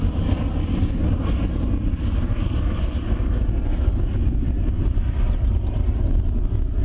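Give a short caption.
A Boeing 737-800's twin CFM56 turbofans at takeoff thrust as the jet climbs away, a loud, steady roar.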